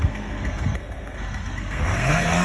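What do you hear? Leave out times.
Chainsaw cutting wood.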